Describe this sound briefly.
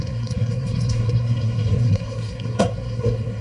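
Chicken curry sizzling faintly in an aluminium pot over a steady low hum.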